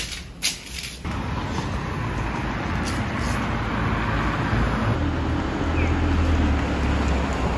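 A few sharp clicks, then the steady rumble and road noise of a motor vehicle, which sets in suddenly about a second in, grows louder and drops away near the end.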